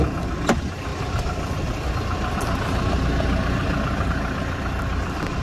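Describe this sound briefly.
Hyundai Porter II cargo truck's diesel engine idling steadily, with a few scattered knocks.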